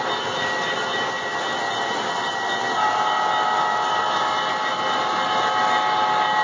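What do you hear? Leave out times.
Sound-equipped model train running, with the rolling noise of the train under a multi-tone train whistle from its sound decoder.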